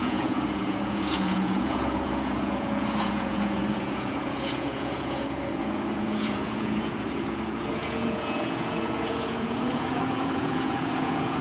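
Engine of a yellow self-loading concrete mixer running steadily, its pitch shifting a little now and then as the machine works.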